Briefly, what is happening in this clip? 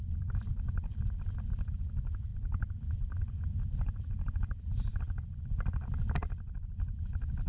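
Steady low rumble heard inside a vehicle driving on a rough dirt road, with constant small rattles and knocks as it jolts over the bumpy surface.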